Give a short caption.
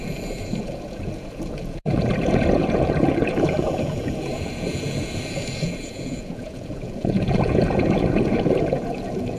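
Scuba diver's regulator breathing, heard underwater through the camera housing.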